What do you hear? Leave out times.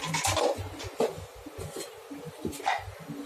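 A few light clicks and knocks of spice jars and kitchen containers being handled.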